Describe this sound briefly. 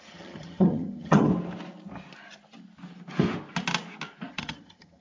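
A few solid thuds and knocks with lighter clicks between.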